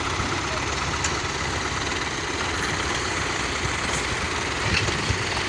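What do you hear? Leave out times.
Several diesel tractor engines idling together in a steady low rumble.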